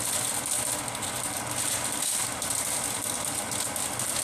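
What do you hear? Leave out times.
Steady whooshing of a kitchen range-hood fan, with light irregular crackling from liquid cooking in a wok.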